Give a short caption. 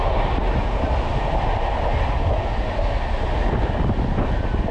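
Express train coach running at speed: steady rail rumble with rapid wheel clatter and wind buffeting the microphone.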